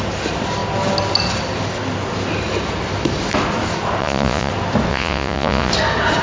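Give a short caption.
Steady hum of a bakery workroom, with a few scattered light knocks and clatters.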